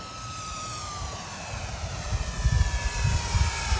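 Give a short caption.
Electric motor and propeller of a radio-controlled Cessna 182 model whining on landing approach.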